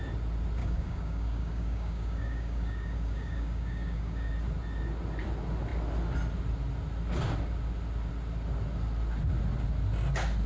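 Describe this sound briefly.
Inside a Melbourne E-class tram stopped at a stop.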